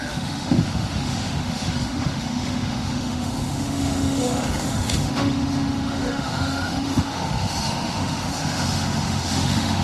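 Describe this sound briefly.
Caterpillar 568 log loader's diesel engine running steadily as the boom and grapple work.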